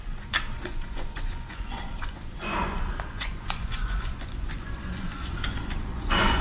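Close-up eating of a raw prawn: many sharp clicks and crackles as the shell is bitten, with two louder, longer wet mouth sounds, about two and a half seconds in and near the end.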